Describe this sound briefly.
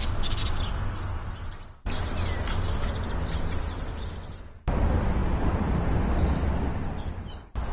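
Small birds chirping in short, quick clusters over a steady low wind rumble on the microphone.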